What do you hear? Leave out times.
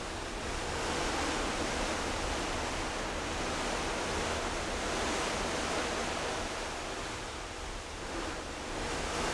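Seawater rushing and splashing past a cruise ship under way at sea.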